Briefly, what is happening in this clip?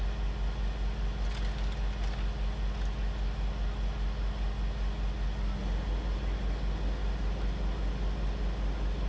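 Heavy diesel idling with a steady low throb.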